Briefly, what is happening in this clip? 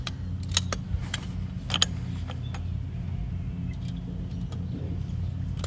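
Irregular small metallic clicks and clinks as a C-clamp valve spring compressor squeezes and releases a valve spring on a Ford 300 inline-six cylinder head while the spring retainer and valve keepers are set. A steady low rumble runs underneath.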